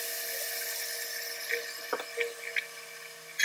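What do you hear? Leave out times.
Small brewing pump switched on, running with a steady hum while hot wort rushes through the tubing and chiller and pours back into the kettle.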